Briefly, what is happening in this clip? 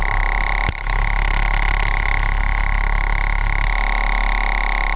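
Jeep Scrambler engine running steadily as the Jeep creeps forward over rock to a creek crossing, picked up by a camera on its hood, with the creek's rapids rushing alongside.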